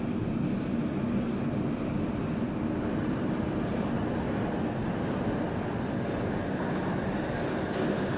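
Shonan Monorail 5000-series suspended monorail train approaching and pulling into the station. It makes a steady running noise from its rubber-tyred cars travelling in the overhead track beam.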